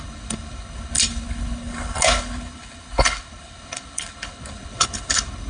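Thin clear plastic protective film peeled off a gimbal's round pad, crinkling in a few sharp crackles about a second apart, followed by smaller ticks.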